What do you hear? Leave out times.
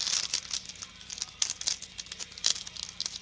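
Foil trading-card pack wrapper crinkling and tearing in the hands, a run of irregular crackles.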